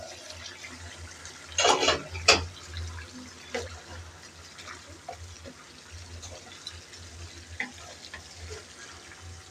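A glass pan lid lifted and set down with two sharp clanks about one and a half seconds in, then a wooden spatula stirring a thick simmering curry with soft wet liquid sounds and small scrapes, over a low steady hum.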